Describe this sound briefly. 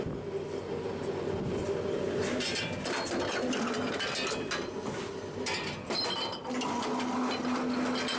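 Tomra reverse vending machine running with a steady motor hum as it takes in a container, with clinking and clattering from the containers inside.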